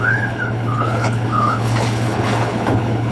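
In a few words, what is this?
whistling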